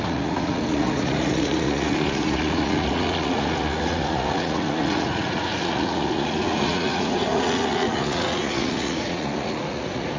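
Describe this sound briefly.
Vintage stock cars, V8 and inline-six, racing around a short oval.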